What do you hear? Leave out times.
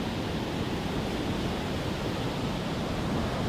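Heavy surf breaking on a sandy beach: a steady rushing roar of waves that swells louder and eases off as each set rolls in.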